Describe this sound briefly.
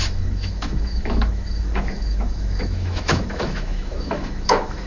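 Crickets chirping in a steady pulsing trill.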